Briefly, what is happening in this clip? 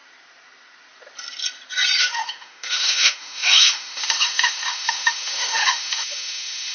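Chef's knife chopping green onions on a wooden cutting board in two long runs of quick, even strokes, with a few single cuts between them.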